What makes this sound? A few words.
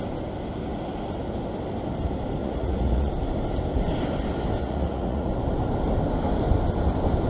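surf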